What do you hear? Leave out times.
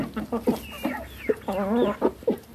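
Domestic chickens clucking while they feed, in quick runs of short, repeated clucks, with a few higher, longer calls mixed in.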